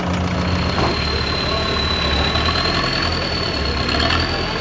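Off-road buggy's engine running at low revs, with a thin steady high-pitched whine coming in about half a second in.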